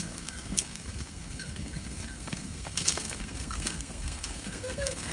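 A flock of sheep feeding among fallen carob pods: scattered light clicks and taps of hooves and pods on the dry, stony ground.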